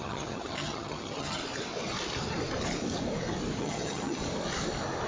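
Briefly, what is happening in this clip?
Ocean surf breaking and washing up the sand in whitewash, a steady rushing noise that rises and falls with each wave.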